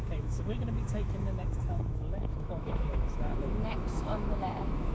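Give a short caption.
Steady low engine and tyre rumble of a car being driven, heard from inside the cabin.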